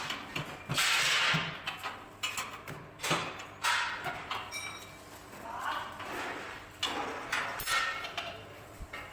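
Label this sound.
spanner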